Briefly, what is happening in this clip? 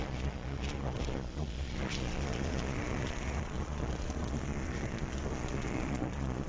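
KTM 690 SMC R's single-cylinder engine at track pace, its note rising and falling again and again as it accelerates, changes gear and slows for corners, with wind rushing over the microphone.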